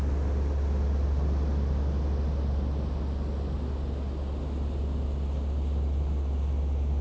Saint-Pierre-d'Autils, France - Boat
A boat is passing by on the Seine river, going to Rouen. It's the Orca boat, a double boat transporting sand.
22 September